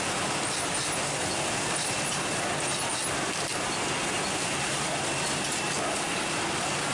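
Steady din of a garment-factory sewing floor: industrial sewing machines running, a dense even noise with a low hum and scattered light clicks.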